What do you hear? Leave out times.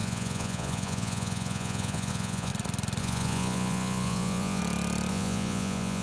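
Briggs & Stratton 318 cc single-cylinder air-cooled engine running, its speed changed by hand at the carburettor linkage.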